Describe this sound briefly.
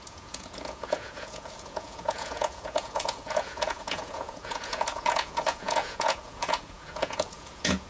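Cordless drill driving screws through washers into a wooden block, fixing abrasive discs cut from a grinder cutting disc, with rapid clicking in two spells.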